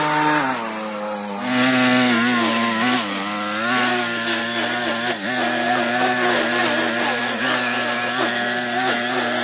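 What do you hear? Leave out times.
Backpack leaf blower engine running steadily at a constant pitch.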